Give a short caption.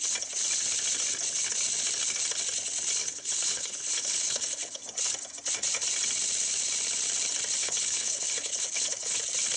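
Stuart S50 model mill engine running on compressed air from a blow gun, its rapid mechanical ticking under a loud steady hiss of air; it has no gaskets or gland packing fitted yet.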